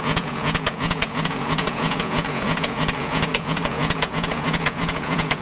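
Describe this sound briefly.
Many motorcycle engines idling and revving together. A steady engine note dips in pitch several times early on.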